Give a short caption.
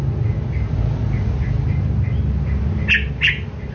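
Caged yellow-vented bulbul calling.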